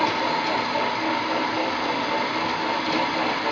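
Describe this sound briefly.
Fan flanging machine running, its rollers turning a galvanized sheet-steel fan housing ring to form the flange.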